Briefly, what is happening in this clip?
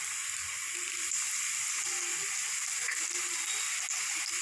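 Coated veg nargisi koftas deep-frying in hot oil in a kadhai.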